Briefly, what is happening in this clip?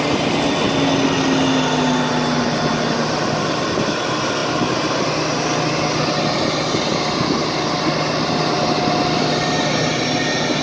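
A Ploeger tracked onion loader's engine running steadily as the machine drives across the field.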